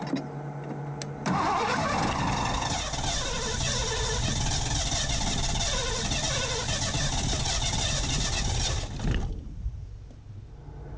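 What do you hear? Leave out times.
Carbureted Ford 302 V8 running.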